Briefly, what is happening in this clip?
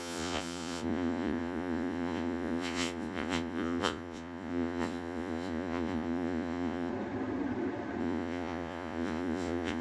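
Kitchen cooking sounds: a steady low hum under scattered clinks and knocks of a spatula, tongs and bowls against pans and dishes.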